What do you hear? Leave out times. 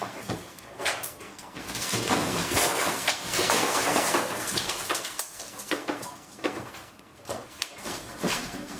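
Wooden wall panelling being pried loose with a crowbar and moved by hand: repeated scraping and knocking, with short squeaky creaks from the boards.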